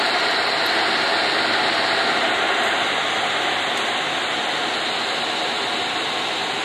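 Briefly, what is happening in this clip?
Leblond Regal heavy-duty gear-head lathe running with its 20 HP main motor and geared headstock making a steady mechanical hum.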